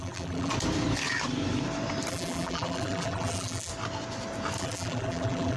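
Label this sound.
engine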